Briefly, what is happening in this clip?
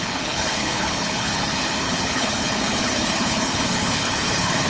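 Worx Switchdriver cordless drill running steadily under load as a 1-1/4 inch spade bit bores into a pine board. The drill is straining and the wood is burning: the user takes this bit size for beyond the tool's limit.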